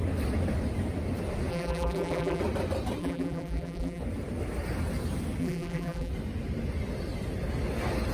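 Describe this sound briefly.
Norfolk Southern double-stack intermodal freight train rolling past.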